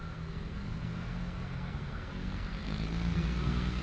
Sec., Beitou Rd., Beitou Dist. - Along the track below the walk
Along the track below the walk, traffic sound